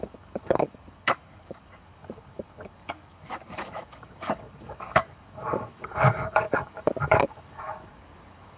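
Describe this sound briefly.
Close handling noise.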